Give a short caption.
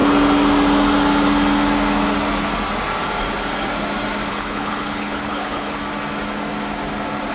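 Hayward Super Pump VS variable-speed pool pump motor running with a steady hum.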